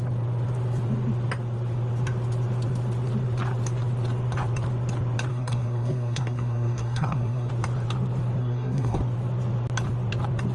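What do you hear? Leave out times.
Baby potatoes cooking down in a bubbling syrupy glaze in a pan, with scattered crackles and pops as the glaze reduces, and a wooden spatula stirring them.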